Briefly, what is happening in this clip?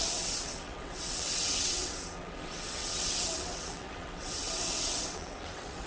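Interior of an E235-1000 series commuter train car.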